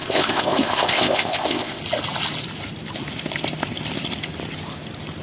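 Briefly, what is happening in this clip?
Australian Cattle Dog swimming with a toy in its mouth.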